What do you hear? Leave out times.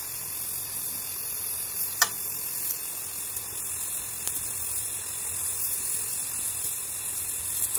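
LPG gas-torch flame hissing steadily as it melts aluminum filler rod into a weld bead, with a few sharp clicks now and then.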